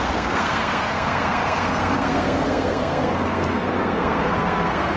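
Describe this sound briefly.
Steady noise of road traffic going past.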